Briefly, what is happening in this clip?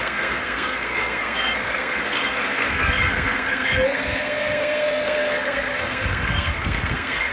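Model freight train rolling along its track: a steady rolling rumble with faint, regular ticks.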